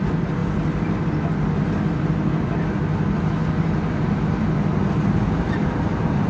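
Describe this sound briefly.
Rice combine harvester's engine running steadily.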